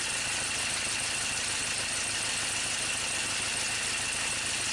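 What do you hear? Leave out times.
2013 Ford Ranger diesel engine idling, really loud and steady with a high-pitched whine over it; the engine is misfiring, which the mechanic traces to cylinders one and two.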